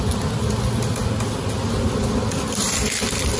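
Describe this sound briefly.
Honeybee colony buzzing steadily as the hive is opened.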